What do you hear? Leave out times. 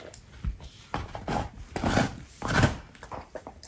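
A dog gnawing a lamb bone.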